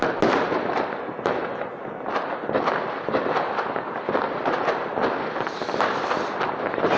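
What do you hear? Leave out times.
Fireworks display.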